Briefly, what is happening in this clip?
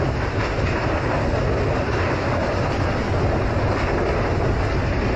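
Steady rumble and rushing water aboard a pole-and-line fishing boat under way: the boat's low engine drone mixed with the hiss of its water sprayers and the sea rushing along the hull.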